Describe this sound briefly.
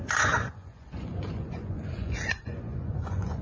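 Porcelain bowls knocking together.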